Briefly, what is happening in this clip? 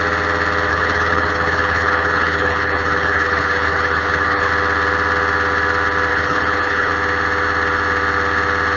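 Powered paraglider's engine throttling up in flight.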